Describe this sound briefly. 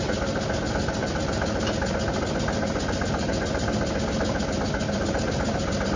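A blacksmith's self-contained pneumatic power hammer running at idle with a steady mechanical chugging.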